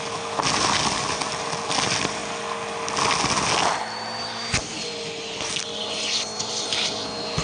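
Vacuum cleaner running steadily as its hose nozzle sucks up a pile of rice, beads and other small dry bits, the pieces crunching and rattling up the hose over the motor's hum. The rattle comes and goes as the nozzle moves through the pile, with a sharp click about four and a half seconds in.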